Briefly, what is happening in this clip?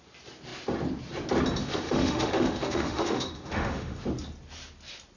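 Metal clanks and knocks as a Land Rover 2.25-litre diesel engine, hanging from an engine hoist chain, is rocked and pulled by hand against the bell housing.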